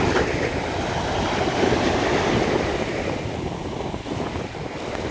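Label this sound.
waves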